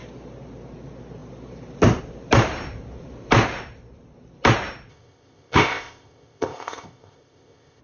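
A leather maul striking a handled concho cutter on leather, six sharp blows about a second apart starting about two seconds in, the last one lighter. The blows don't drive the cutter through the leather: the handled cutter gets too little force to cut.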